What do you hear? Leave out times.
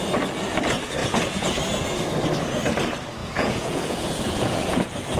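Radio-controlled monster trucks racing on asphalt: motors and gears whining as they drive, with several knocks and clatters as the trucks run over the ramps.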